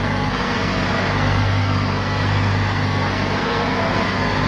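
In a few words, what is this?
car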